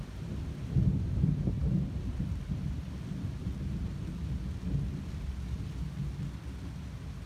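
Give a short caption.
Steady rain falling.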